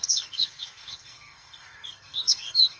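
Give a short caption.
Birds chirping in short, bright bursts, opening with a drawn-out call that falls in pitch.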